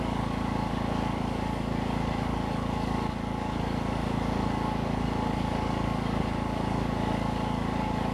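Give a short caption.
Briggs & Stratton Vanguard engine of a Coleman Pro 5000 portable generator running steadily at constant speed with nothing plugged in.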